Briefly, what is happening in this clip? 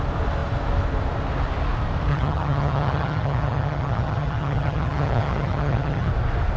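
BMW 318's four-cylinder engine, heard from a camera mounted behind the car as it drifts on ice.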